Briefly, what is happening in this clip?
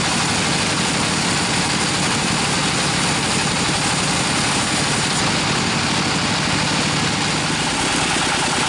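Large band sawmill running, a continuous machine drone with the saw blade's steady hiss.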